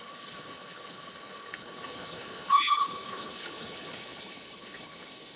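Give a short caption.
Narrow-gauge steam locomotive drawing closer, its noise building steadily.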